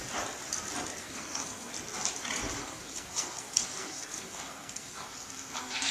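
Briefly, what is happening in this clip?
Hoofbeats of a ridden horse loping on sand footing: a continuous run of soft knocks as its hooves strike the ground.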